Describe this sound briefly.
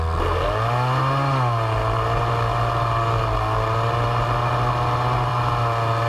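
Gas chainsaw running at high revs as it cuts through a large log.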